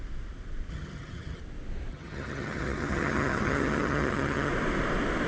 Hualien City, Taiwan - Sound of the waves
Sound of the waves, Zoom H4n+Rode NT4